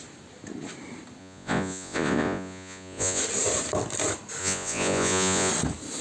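Cardboard shipping carton and boxed kits being handled: irregular rustling and scraping of cardboard with a few sharp knocks, starting about one and a half seconds in.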